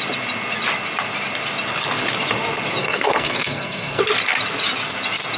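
Light clicks and taps of a small 3D-printed plastic part with metal pins being handled and set down on a wooden workbench, with a couple of short squeaks in the second half.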